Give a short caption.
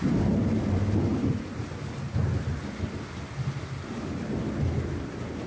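Steady rain falling on trees and surfaces, with two long rolls of thunder.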